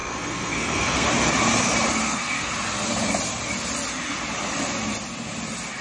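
A Class 158 and two Class 159 diesel multiple units passing close by: their underfloor diesel engines hum steadily over the rush of wheels on rail. The sound swells to its loudest about one and a half seconds in and dies away near the end as the last car goes by.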